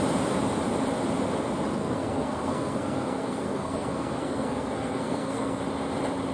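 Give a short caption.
Fishing boat engine running with a steady hum over the wash of waves.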